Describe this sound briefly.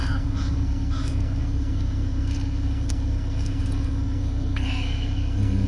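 Ford Fusion's 2.5 L Duratec four-cylinder idling steadily, running on its replacement PCM, with a few light clicks over the engine.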